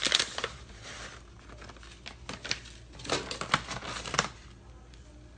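A plastic food bag crinkling as it is handled, in a run of short crackly bursts that stop about four and a half seconds in.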